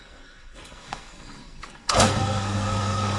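A mill-drill's motor switched on about two seconds in, then running steadily with a whine as it spins a large hole saw that has not yet reached the work. Before it starts, a few faint clicks of handling.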